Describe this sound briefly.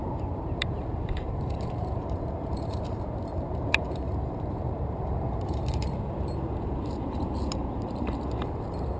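Climbing hardware on a lead climber's harness (carabiners and cams) clinking and scraping against granite as the climber moves up the crack, with a few scattered metallic clicks.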